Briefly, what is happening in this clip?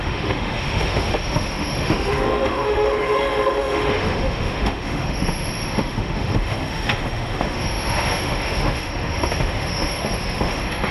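Excursion train rolling steadily along the track with a continuous rumble of wheels on rail.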